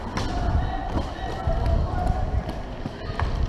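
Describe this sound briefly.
Inline skate wheels rolling and striding on a rink floor with a low, uneven rumble. Sharp clacks and knocks from hockey sticks and the puck, some against the boards.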